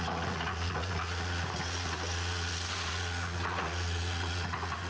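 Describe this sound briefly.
A 1995 Komatsu PC200 excavator's diesel engine running steadily with a low drone, while it breaks and crushes branches and brush with irregular cracking and splintering.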